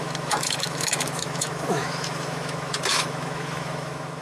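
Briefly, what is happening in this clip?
Scattered metallic clinks and taps from hands working the brake-line clip and the rusty brake caliper.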